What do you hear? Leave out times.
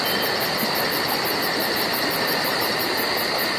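Crickets chirping steadily as night ambience.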